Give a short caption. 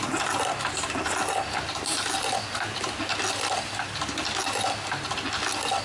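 Heavy-duty cylinder-bed sewing machine stitching through leather: a fast run of needle strokes over a steady motor hum.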